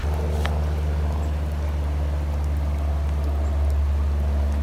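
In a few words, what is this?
motor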